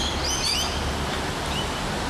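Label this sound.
figbird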